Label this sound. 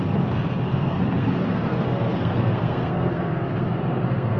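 engine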